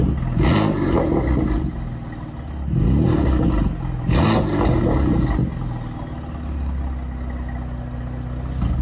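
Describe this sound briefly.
2015 BMW M4's twin-turbo inline-six idling.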